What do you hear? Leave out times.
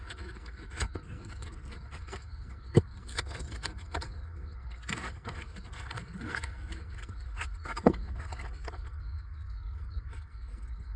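Utility knife blade scoring and cutting masking tape around the rim of a plastic toy tractor wheel. It makes faint, irregular short clicks and scratches, with a steady low hum underneath.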